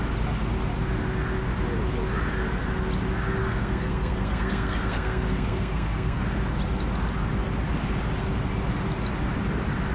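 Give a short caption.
Distant birds calling: many short calls repeating irregularly.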